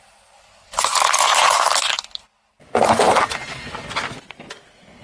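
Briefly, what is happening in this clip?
A car tyre crushing objects in four short separate bursts of crunching and cracking, with near-silent gaps between them. The first burst, with its weight in the low end, is a bag of water beads being squashed. A later one is paper cups collapsing under the tyre.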